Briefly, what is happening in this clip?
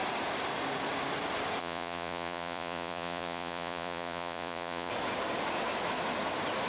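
EMD G16 diesel-electric locomotive's two-stroke V16 engine running steadily as it approaches on the yard tracks, under an even background hiss.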